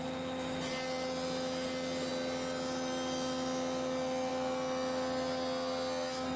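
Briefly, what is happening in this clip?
Delta jointer running with a steady motor hum while a board's edge is fed across the spinning cutterhead and planed.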